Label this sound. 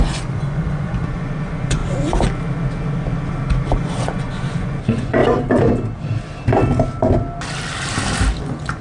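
knife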